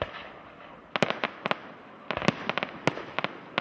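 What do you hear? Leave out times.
Aerial fireworks display: shells bursting in a rapid, irregular stream of sharp bangs, often in quick clusters, over continuous crackling.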